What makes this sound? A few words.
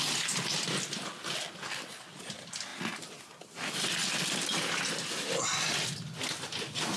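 clothing rustle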